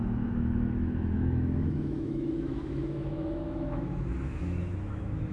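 A road vehicle's engine running and accelerating: a low rumble with a steady hum that eases off a little past the middle.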